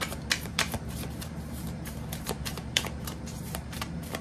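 A deck of tarot cards being shuffled by hand: a quick, irregular string of light clicks and flicks as the cards slide and slap against one another.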